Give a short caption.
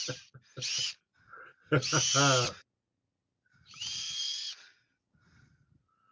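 Ryobi cordless drill boring into a wooden bowl to reach nails buried deep in the wood. A few short bursts of the motor come first.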